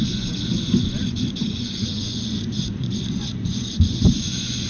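A boat's outboard motor running steadily while underway, with water rushing along the hull. Two sharp knocks come about four seconds in.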